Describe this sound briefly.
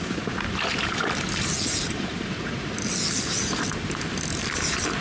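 Spinning reel and fishing line in use on a cast and retrieve.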